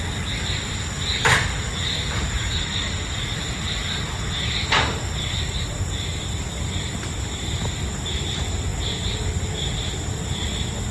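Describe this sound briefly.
Evening insect chorus: crickets chirping in a steady pulsing trill, with a constant high drone above it and a steady low rumble beneath.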